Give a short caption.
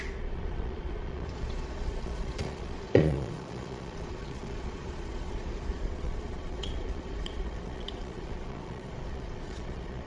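A metal spoon clinking against a small ceramic bowl resting on a stainless steel pot lid: a few separate clinks.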